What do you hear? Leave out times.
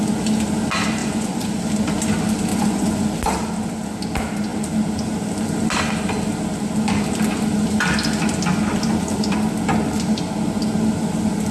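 Tuna nuggets shallow-frying in hot oil in a pan, sizzling steadily.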